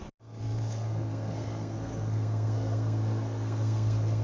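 Motorboat engine running with a steady low hum at an even pitch, starting suddenly just after the start.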